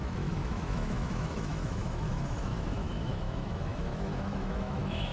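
Steady city road traffic: car, taxi and bus engines and tyres on a busy street, heard from the sidewalk. A few high steady tones come in near the end.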